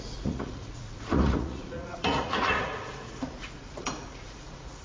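Knocks and clunks of a white liquid deicing tank and its tie-down strap being worked into place on a stainless steel tray. The loudest is a heavy thump about one and a half seconds in, followed by a short clatter and a few lighter clicks.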